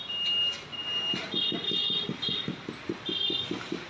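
Rapid, even tapping on a ceramic floor tile with the end of a tool handle, about five knocks a second, starting about one and a half seconds in. The tile is being bedded down into its mortar.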